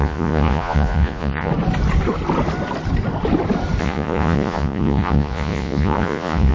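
Kayak paddling on a river, with wind buffeting the microphone.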